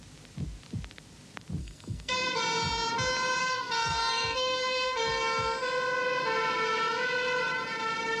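Heartbeat thumps in pairs. About two seconds in, an ambulance's two-tone siren starts, loud and steady, switching back and forth between two pitches, with the heartbeat still under it for a few seconds.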